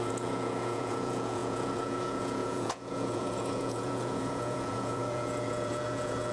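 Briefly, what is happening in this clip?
Drill press motor running steadily while the bit drills dry into a snapped-off bolt in an old engine casting.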